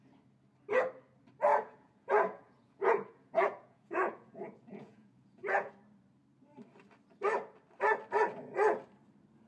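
A Boxador (boxer–Labrador mix) barking at a doormat in short, loud barks: about nine in quick succession, a pause of a second or two, then a burst of four more near the end.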